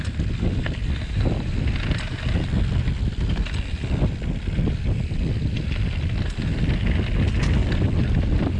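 Wind buffeting the microphone of a camera riding along on a bicycle, over a dense, uneven low rumble of the bike rolling over rough ground, with a few short clicks and rattles.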